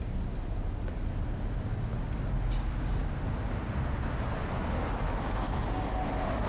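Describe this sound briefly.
Road traffic.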